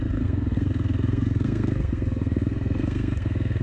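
Dirt bike engine running at low, fairly steady revs, with a rapid even firing pulse, as the bike is ridden slowly along a rough trail.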